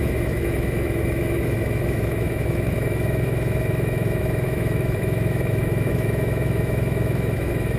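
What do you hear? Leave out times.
Suzuki M800 V-twin motorcycle engine running under way while riding, heard from the rider's own bike.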